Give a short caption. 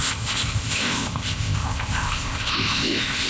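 Fire hose jet spraying water onto a burning pile of tyres.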